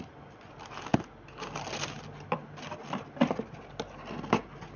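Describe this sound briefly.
Cardboard shoebox and its paper wrapping being handled: short bursts of rustling and crinkling, with scattered light knocks and taps as the box is opened and the sandals are taken out and set down.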